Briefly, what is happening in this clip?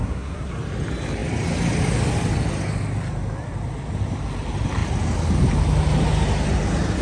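Street traffic noise from cars and motorcycles moving along a busy town road, a steady mix with no single engine standing out.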